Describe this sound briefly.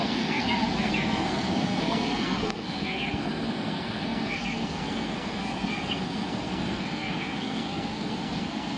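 Steady, distant running of a taxiing jet airliner's engines, mixed with the murmur of onlookers' voices and a few short high chirps.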